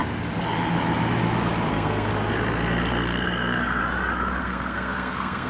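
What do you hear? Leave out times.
Diesel engines of decorated Japanese trucks (dekotora) running as the convoy approaches.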